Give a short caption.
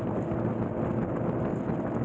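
Motorcycle engine running at a steady speed while riding, its steady hum under wind rushing over the microphone.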